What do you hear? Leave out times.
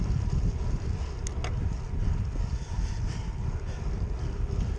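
Wind rushing and buffeting over the microphone of a handlebar-mounted action camera on a moving road bicycle, a steady rumbling noise.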